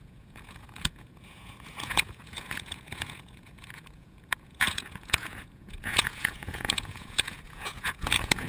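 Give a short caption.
Fishing net and gear rubbing and knocking against the GoPro's waterproof housing.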